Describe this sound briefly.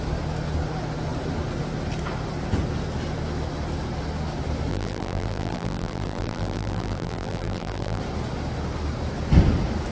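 Steady low mechanical hum of a running machine.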